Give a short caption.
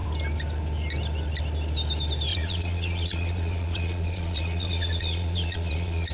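Flock of helmeted guineafowl calling.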